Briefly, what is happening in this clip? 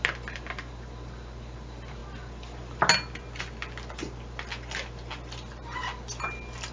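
Chopsticks tapping and clinking against a small dish as a piece of sushi is picked up and dipped, in scattered light clicks.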